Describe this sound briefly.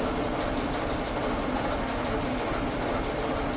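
Diesel locomotive engine running steadily, with no change in speed or level.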